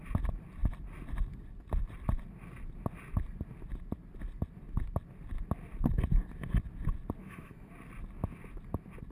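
A horse's hooves drumming on grass turf at a canter, heard from the saddle, in a steady rhythm of about two beats a second.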